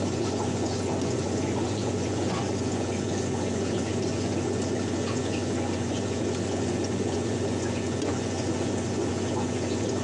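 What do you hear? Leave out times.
Aquarium pump running: steady bubbling and trickling water over a constant low hum.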